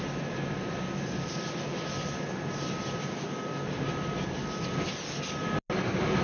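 XGJ560 ring-die sawdust pellet mills running: a steady mechanical drone with a faint, steady high whine. The sound breaks off for an instant about five and a half seconds in.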